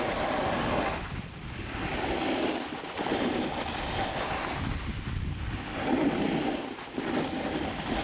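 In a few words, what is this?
snowboard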